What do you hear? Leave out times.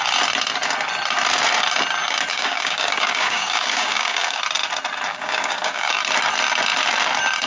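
Steel balls rolling along the grooves of a homemade plexiglass ball carousel and clicking against the plastic and each other.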